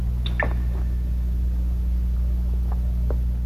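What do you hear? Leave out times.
Footsteps on a rocky cave floor.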